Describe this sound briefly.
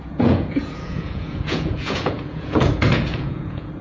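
Knocks and clunks of a plastic liquid-detergent bottle and the top-loading washing machine being handled.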